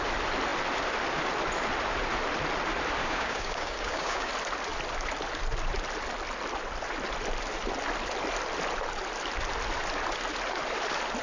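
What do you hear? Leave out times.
Small, shallow mountain stream running over rocks, a steady rush of water.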